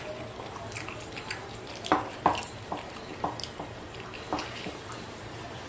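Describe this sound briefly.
Wet, sticky clicks and squelches of eating by hand: fingers mixing soft white rice and greens on a plate, along with chewing. The clicks are scattered.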